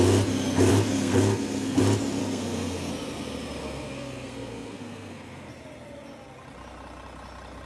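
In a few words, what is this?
diesel engine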